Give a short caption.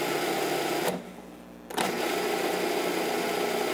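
Cuisinart food processor motor running, its blade grinding dry oats into a fine flour.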